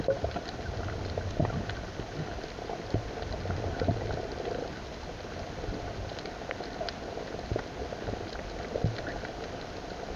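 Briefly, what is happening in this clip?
Underwater sound picked up through a camera's waterproof housing: a muffled, steady bubbling and crackling of water.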